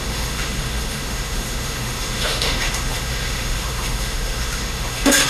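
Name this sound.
room tone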